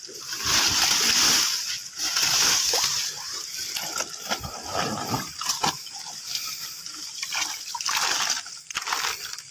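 Wet grass rustling and water splashing and sloshing in irregular bursts as marsh vegetation is pushed aside and a PVC-pipe eel trap is handled in the water.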